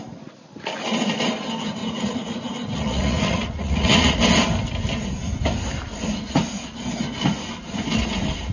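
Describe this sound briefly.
Rough scraping or rubbing strokes repeated in quick runs.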